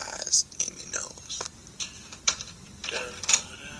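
Indistinct whispered voice from a home voice recording playing back on a computer, with a few sharp clicks scattered through it.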